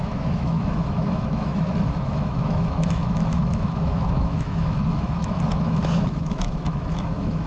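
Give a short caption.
Road bicycle riding on asphalt: wind rushing over the handlebar camera's microphone with the steady hum of the tyres on the road.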